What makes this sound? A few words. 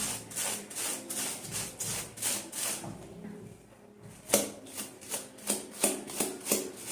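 scrub brush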